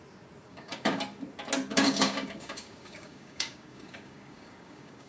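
Red steel cabinet door of a Fire-Lite MP-12 fire alarm control panel being opened: a cluster of clicks and rattles from the latch and door, then a single sharp click about three and a half seconds in.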